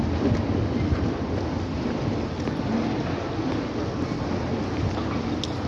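Steady low rumbling noise in a railway station concourse, with a few faint clicks.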